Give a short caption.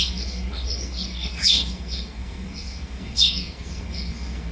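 Eurasian tree sparrows chirping: a busy run of short, high chirps.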